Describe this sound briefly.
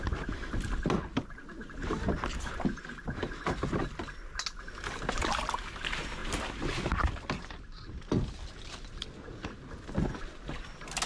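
Kayak on the water: paddle strokes knocking and splashing.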